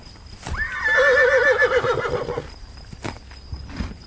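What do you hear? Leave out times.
A string of farm animal calls.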